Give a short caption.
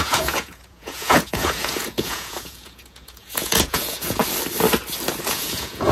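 Paper sticker sheets rustling and flexing in the hands, with a sticker peeled off its backing and pressed onto a plastic bubble mailer. Irregular rustling broken by several sharp crackles and taps, with short quiet gaps between.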